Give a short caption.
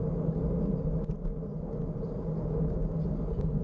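Steady wind and road rumble picked up by a camera on a moving bicycle.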